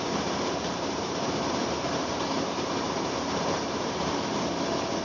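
Steady cabin noise of a Scania L94UB Wright Solar single-deck bus underway: engine, road and wind noise holding even throughout.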